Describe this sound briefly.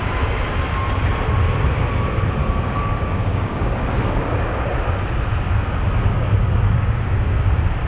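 Airbus A330-300's Rolls-Royce Trent 700 turbofan engines running at taxi power as the airliner turns onto the runway: a steady rumble and rush of jet noise.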